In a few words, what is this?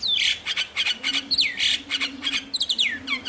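myna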